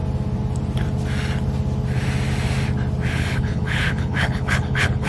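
A person blowing on a scalding-hot bite of food to cool it: a few long breaths, then a quick run of short puffs, about four a second, near the end. A steady low hum runs underneath.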